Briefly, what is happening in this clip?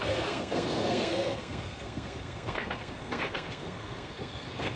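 Narrow-gauge train hauled by a steam locomotive, running steadily, with its wheels clicking over rail joints in small irregular groups over the rumble of the carriages.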